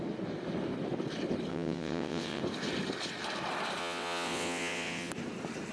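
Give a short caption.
Strong storm wind buffeting the microphone, a loud unsteady rush.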